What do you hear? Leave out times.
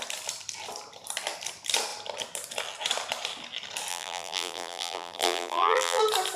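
Clear plastic toy packaging crinkling and rustling in the hands as a child works at tearing it open.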